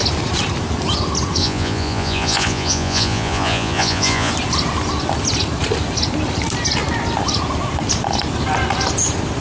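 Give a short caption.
Small birds chirping over and over in short, high calls, with a few sharp clicks here and there, over a steady low background noise.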